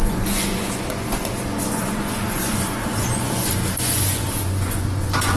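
A steady low mechanical hum with camera-handling rustles and scrapes, a bump just after the start and a brief scuffle of noise about five seconds in.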